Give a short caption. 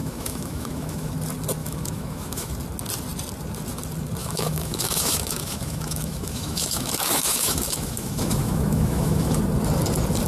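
Dry esparto grass strands rustling and crackling as they are pulled and plaited into a braid, in several short bursts.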